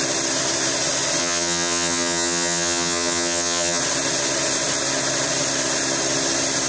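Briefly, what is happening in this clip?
Pilatus PC-12 NG's Pratt & Whitney Canada PT6A-67P turboprop idling on the ground with its propeller turning: a steady high whine over a steady drone, holding the same pitch throughout.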